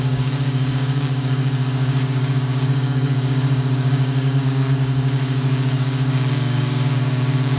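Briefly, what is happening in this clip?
Multi-rotor drone's electric motors and propellers, a steady whirring hum of several layered tones.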